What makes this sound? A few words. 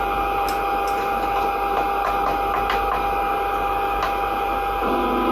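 push button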